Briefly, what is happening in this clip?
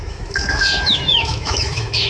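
Birds calling in the background.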